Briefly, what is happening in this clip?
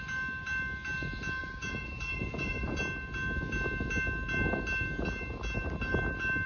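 Grade-crossing warning bell ringing steadily while the signals flash, over a continuous low rumble.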